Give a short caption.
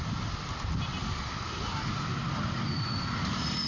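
Steady engine and road noise of riding a motorcycle through city street traffic.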